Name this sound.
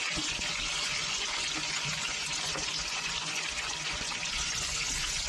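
frying oil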